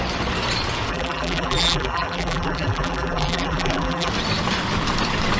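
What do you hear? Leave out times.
Lombard steam log hauler running on its tracks: a steady hiss of venting steam mixed with rapid mechanical clatter from the engine and drive.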